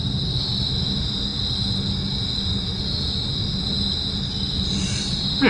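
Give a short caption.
Crickets singing in a steady, unbroken high trill.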